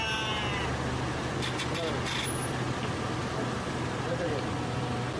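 Indistinct voices, including a short drawn-out call near the start, over a steady low hum that stops shortly before the end, with a few sharp clicks around one and a half seconds in.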